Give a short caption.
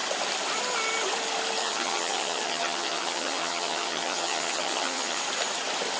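A river running steadily: an even rushing noise of flowing water.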